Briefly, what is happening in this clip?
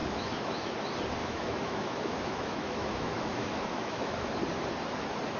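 Steady rush of flowing river water.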